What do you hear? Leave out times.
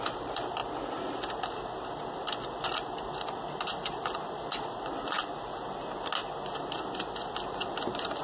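Small scattered clicks and taps of a Phillips screwdriver and the memory-compartment cover on the underside of a Dell Latitude D630 laptop, as the cover is put back and its screw driven in.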